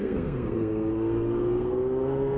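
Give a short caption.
Motorcycle engine running under way, its pitch climbing as it accelerates.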